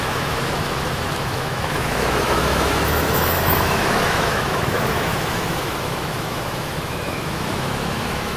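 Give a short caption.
Street ambience.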